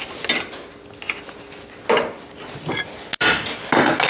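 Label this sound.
metal file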